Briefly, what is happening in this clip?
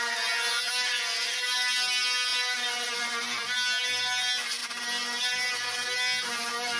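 Electric angle grinder running, a steady high-pitched whine whose pitch shifts a few times as the disc works the rusty steel of a bus tailgate frame.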